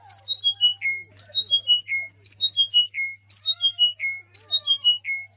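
A caged pale buff songbird singing the same short phrase over and over, about once a second. Each phrase is a sharp high note, then a quick falling run of clear notes ending on a lower note.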